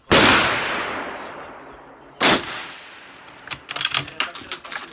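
A rifle shot from a suppressed .308 Win bolt-action rifle, with a long echoing tail, followed about two seconds later by a second, shorter shot. Near the end comes a run of metallic clicks as the bolt is worked. The Hush-Tac suppressor takes only a modest edge off the report.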